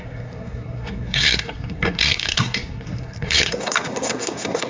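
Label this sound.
ratchet wrench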